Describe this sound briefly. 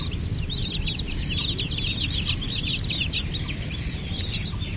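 A flock of baby chicks peeping.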